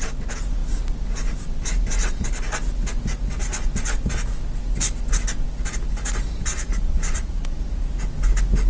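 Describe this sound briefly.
Marker pen writing on paper: an irregular run of short, quick scratching strokes as a line of words is written out.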